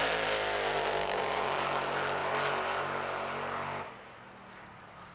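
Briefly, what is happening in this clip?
Drag-racing Holden Commodore engine at full throttle on a quarter-mile pass, its pitch climbing through the gears.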